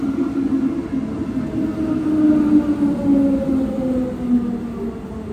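Electric commuter train pulling into an underground station, its motor whine falling slowly and steadily in pitch as it brakes, over a rumble of wheels.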